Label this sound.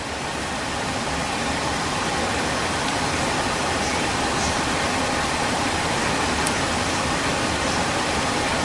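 background noise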